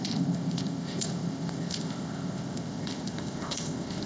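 Newborn Himalayan kitten suckling at a small feeder, making a few sharp wet clicks spread out over a steady low hum.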